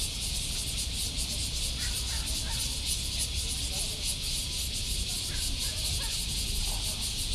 虎頭山環保公園, Taoyuan City - In the mountains of the park
In the mountains of the park, Traffic sound, Cicada sound, Dog